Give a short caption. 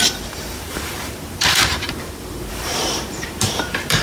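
Dry lasagna noodles handled and set into small pots: a handful of scattered light clicks and taps, two of them louder.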